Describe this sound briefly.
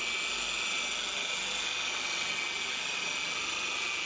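Torq TorqX dual-action polisher running at its lowest speed setting, a steady whine, its foam pad working polish over car paint; this is the spreading pass before the higher-speed cutting.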